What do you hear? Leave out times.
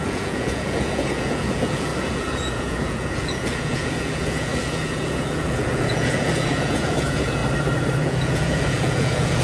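Metra commuter train rolling past at close range, its stainless bilevel coaches clattering over the rail joints.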